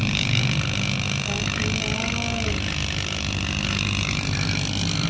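Steady low electrical hum with hiss from an air-conditioner rotary compressor being run as a vacuum pump on a refrigerator's sealed system, near the end of the evacuation. The hum drops a little just after the start.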